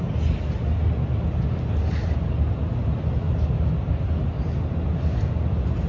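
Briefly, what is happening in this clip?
Steady low outdoor rumble, the kind of street or wind noise picked up while walking outside, with a few faint ticks above it.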